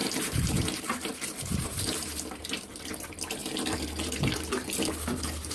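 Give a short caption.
Scrub brush scouring a metal fan part in soapy water, with water sloshing and dripping and short knocks throughout.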